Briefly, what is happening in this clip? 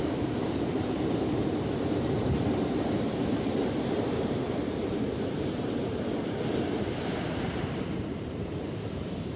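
Sea surf breaking and washing over rocks.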